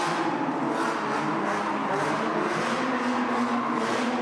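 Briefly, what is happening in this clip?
A car doing donuts: the engine revs up and down in repeated waves as the rear tyres spin and squeal on the pavement.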